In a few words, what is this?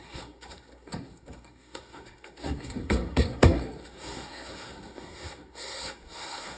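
foam board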